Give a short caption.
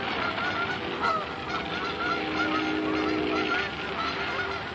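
Many geese honking over and over.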